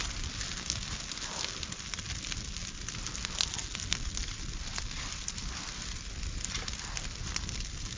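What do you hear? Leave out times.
Small, freshly lit campfire of bark and split kindling crackling.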